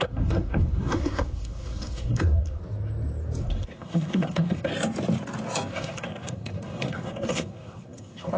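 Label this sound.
window regulator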